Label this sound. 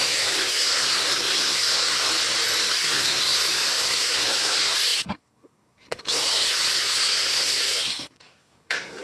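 angle grinder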